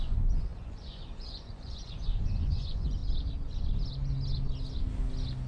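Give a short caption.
Small birds chirping rapidly and continuously over a low wind rumble.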